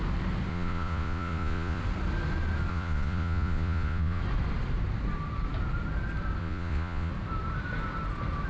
內湖區湖濱里, Taipei City - Sitting in the park
Sitting in the park, Traffic Sound, Construction noise
Binaural recordings